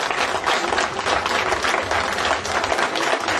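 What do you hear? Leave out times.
Audience applauding: many hands clapping at once in a dense, even clatter.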